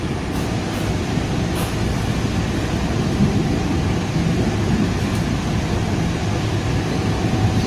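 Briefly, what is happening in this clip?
Steady rumble inside a commuter train coach running along the track, with a few faint clicks here and there.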